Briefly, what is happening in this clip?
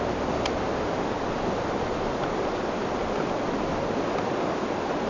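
Steady rush of river rapids.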